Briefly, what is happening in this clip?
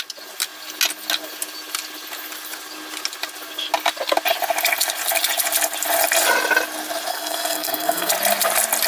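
Kitchen tap running into a stainless steel sink while things are washed and rinsed by hand, with scattered clicks and knocks.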